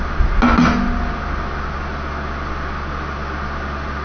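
A metal fork clinking as it is put down on the paper towel and table, with a brief ring. A steady low hum follows.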